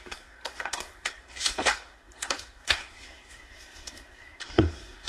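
Tarot cards being shuffled by hand: quiet, irregular clicks and flicks of card stock, with a dull thump about four and a half seconds in.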